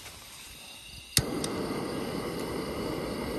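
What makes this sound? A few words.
gas torch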